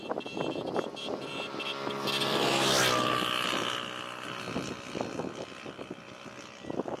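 A motor vehicle passing close by on the road: its engine note grows louder to a peak about three seconds in, then drops in pitch and fades as it moves away.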